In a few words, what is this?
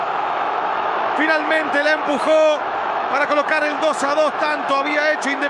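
commentator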